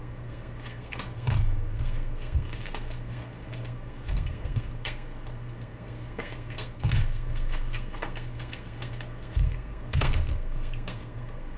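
Irregular clicking and tapping of typing on a computer keyboard, with a few heavier knocks on the desk about one and a half seconds in, around seven seconds in and around ten seconds in.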